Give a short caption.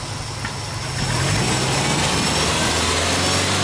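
Subaru Impreza WRX STI S203's turbocharged 2.0-litre flat-four boxer engine idling.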